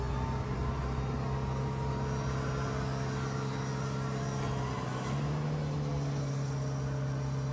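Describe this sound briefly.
Engine of a Hako Powerboss ride-on industrial sweeper running at a steady speed.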